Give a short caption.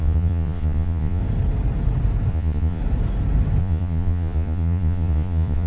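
Wind buffeting the microphone: a loud, steady low rumble with no break.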